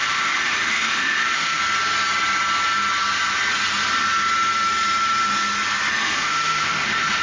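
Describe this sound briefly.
IMER Masonry 750 masonry saw cutting through a clay brick: a loud grinding hiss over the blade's steady high whine.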